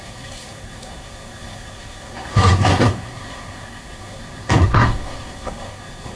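Kitchen bowls clattering as they are picked up and set down, in two short bursts about two seconds apart, the second one louder.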